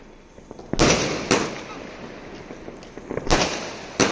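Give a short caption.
A multi-shot aerial firework cake (sky shots) firing, with shells bursting overhead.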